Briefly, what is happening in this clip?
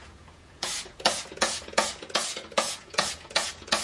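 Cleaning sounds in a small bathroom: a cloth rubbing and wiping a hard surface, with a few knocks.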